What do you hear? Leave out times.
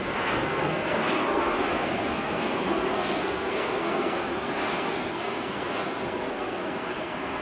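Airbus A319-131 airliner taxiing, its IAE V2500 turbofan engines running at taxi power.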